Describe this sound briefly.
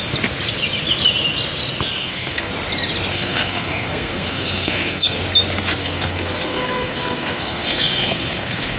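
Forest ambience.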